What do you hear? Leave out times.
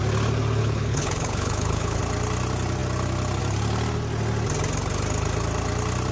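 Tractor diesel engine sound running steadily at a low, even beat.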